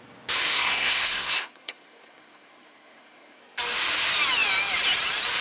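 Electric biscuit (plate) joiner cutting biscuit slots in red oak boards: two loud runs, a short one of about a second, then a longer one starting partway through, the motor's whine dipping in pitch as the blade bites into the wood.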